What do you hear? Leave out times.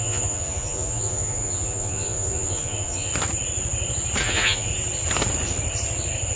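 Outdoor insect chorus: one steady high-pitched insect drone throughout.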